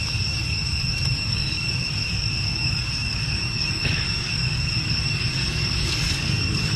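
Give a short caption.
Insects droning steadily in one unbroken high tone, over a low rumbling background, with a few faint scattered ticks and rustles.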